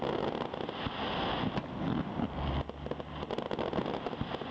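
Aerial fireworks shells launching and bursting: many sharp cracks and pops over a steady noisy din.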